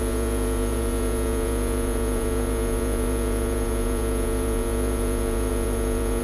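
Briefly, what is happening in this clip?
Steady electrical mains hum, a few constant tones over a faint hiss, unchanging throughout.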